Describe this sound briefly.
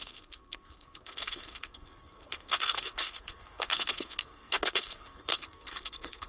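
Spatula scraping and pushing a pile of cheesy nachos off a foil-lined baking sheet: a series of irregular scrapes and foil crinkles, with short gaps between strokes.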